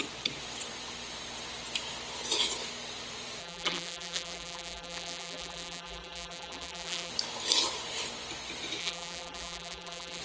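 Eating sounds: a metal spoon scooping rice in water from a ceramic bowl, with sharp clinks against the bowl, and wet chewing and squishing, loudest about two and a half and seven and a half seconds in, over a steady low hum.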